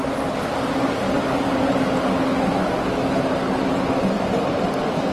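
Ride-on 7¼-inch gauge miniature diesel-outline locomotive running past on the track, a steady hum over a rushing noise of wheels on rail.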